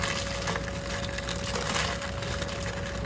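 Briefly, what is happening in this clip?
Plastic cling film crinkling in irregular bursts as hands roll a chicken breast up inside it on a plastic cutting board, over a faint steady hum.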